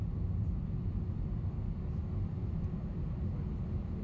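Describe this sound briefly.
Airbus A319 cabin noise during takeoff: the jet engines and rushing air make a steady low rumble.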